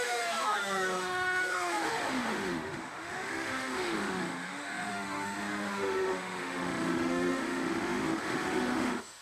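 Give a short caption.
Dremel oscillating multi-tool running as its flush-cut blade cuts into the model airplane wing around a hatch opening.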